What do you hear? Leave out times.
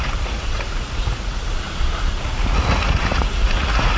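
Wind buffeting the microphone in a gusting low rumble.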